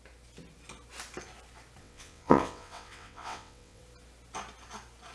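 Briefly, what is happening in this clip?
Hammer tapping a nail into a wooden ladder rung to make a guide hole for an eye hook. Lighter taps run between three harder strikes.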